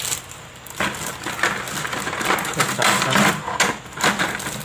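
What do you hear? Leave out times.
Clear plastic packaging bags crinkling and rustling as they are handled and opened, with many irregular crackles and clicks.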